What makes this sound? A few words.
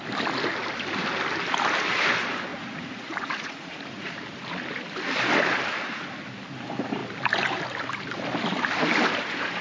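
water splashing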